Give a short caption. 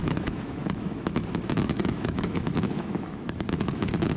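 Aerial fireworks display.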